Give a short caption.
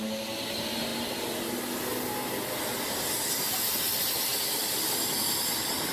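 Class 322 electric multiple unit accelerating away from a station stop.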